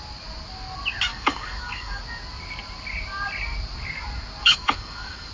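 Black francolin giving two short, harsh double notes about three and a half seconds apart, with faint chirps of other birds in between.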